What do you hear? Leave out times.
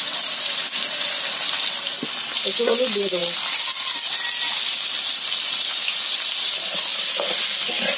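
Potato wedges sizzling steadily in hot mustard oil in a steel karahi, just after being tipped in. A metal spatula stirs and scrapes them against the pan.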